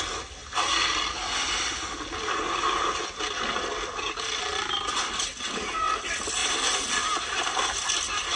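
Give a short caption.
Film soundtrack heard through laptop speakers: steady heavy rain with a Tyrannosaurus rex growling and roaring.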